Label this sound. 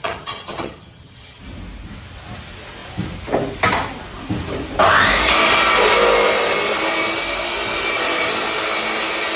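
marble cutter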